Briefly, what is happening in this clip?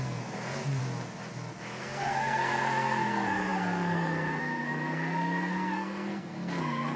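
A car engine revving.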